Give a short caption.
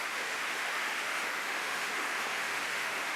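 Audience applauding.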